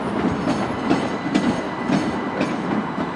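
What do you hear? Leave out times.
Train running through on the rails.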